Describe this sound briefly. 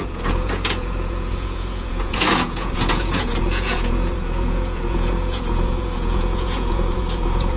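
JCB 3DX backhoe loader's diesel engine running steadily under load as its rear bucket digs into soil, with several sharp clanks and knocks from the bucket and arm.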